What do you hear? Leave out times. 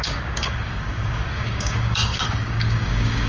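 A metal spoon and fork clinking a few times against a dish while eating soup, over a steady low rumble.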